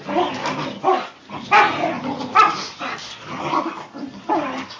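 Clumber spaniel puppies barking during rough play-fighting, a string of short barks and yips with two loud sharp barks a little under a second apart about two seconds in.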